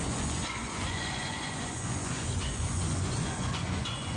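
Spinning wild-mouse roller coaster car running along its steel track: a steady rolling rumble of the wheels, with brief high wheel squeals now and then.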